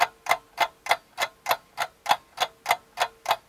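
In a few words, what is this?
ticking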